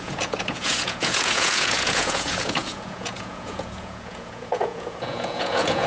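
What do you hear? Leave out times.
JUKI sewing machine stitching a box stitch through grosgrain webbing and silpoly tarp fabric. It runs in several short runs, stopping and starting as the stitch turns corners. Between runs the slick tarp fabric rustles as it is turned.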